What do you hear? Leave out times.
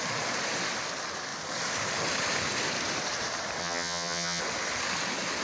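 Small sea waves breaking and washing up over a pebble beach.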